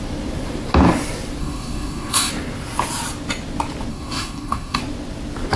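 Handling of a thick cardboard children's sound book: a soft thump about a second in as a board page is laid flat, then a few light clicks and rustles of hands pressing and smoothing the pages.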